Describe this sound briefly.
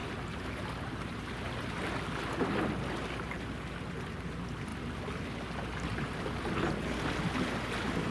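Steady low hum of the helicopter destroyer JS Kaga's gas-turbine propulsion as she passes, under wind noise on the microphone and the wash of waves.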